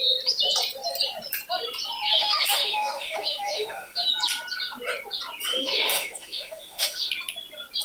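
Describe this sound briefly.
Small birds chirping faintly and continuously. Occasional short sharp clicks come from eating by hand off a steel plate.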